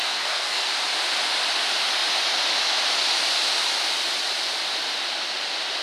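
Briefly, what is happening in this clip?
Ocean surf breaking and washing up a sandy beach.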